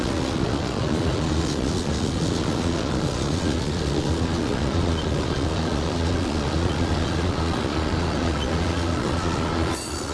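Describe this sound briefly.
Freight train of tank cars, covered hoppers and boxcars rolling past.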